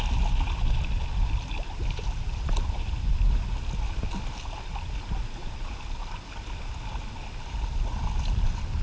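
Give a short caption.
Sea water lapping and washing against jetty rocks.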